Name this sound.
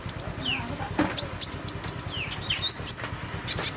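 sunbird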